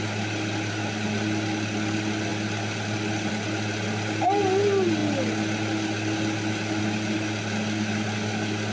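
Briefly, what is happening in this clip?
Steady low mechanical hum, like a motor running.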